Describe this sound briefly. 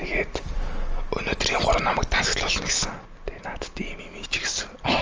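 A man whispering close to a microphone, in short phrases with pauses.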